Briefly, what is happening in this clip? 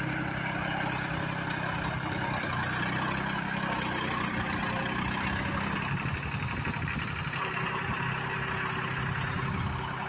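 Diesel tractor engine running steadily while the tractor drives on cage wheels through a flooded paddy field, puddling the mud.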